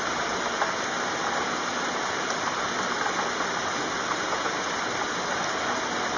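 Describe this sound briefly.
Steady rain falling, an even hiss with scattered louder drops.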